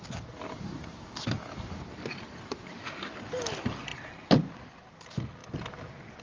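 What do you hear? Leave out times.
Stunt scooter being ridden on skate-park ramps: irregular clacks and knocks of wheels and deck on the surface, with faint voices in the background.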